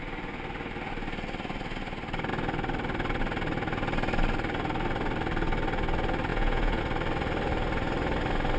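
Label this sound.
go-kart engine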